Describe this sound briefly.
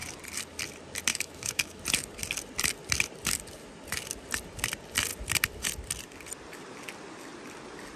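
Hand spice grinder being twisted over the meat.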